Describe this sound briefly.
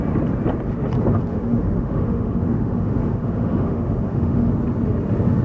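Volvo S40 driving, heard from inside the cabin: a steady low hum of engine and road noise.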